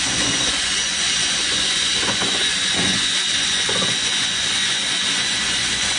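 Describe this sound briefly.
Handheld electric drill with a paddle mixer running steadily, stirring pigmented epoxy resin in a plastic mixing cup, with a steady high motor whine.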